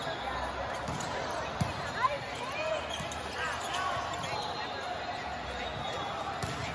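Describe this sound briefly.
Indoor volleyball rally in a large hall.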